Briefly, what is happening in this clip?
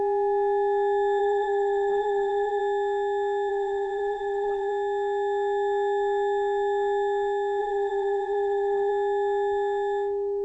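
Experimental electric-guitar and mixer drone: one steady pure tone held throughout with a few fainter higher tones above it.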